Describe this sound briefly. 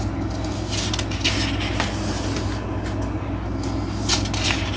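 Pages of a picture book being turned by hand: two papery rustles.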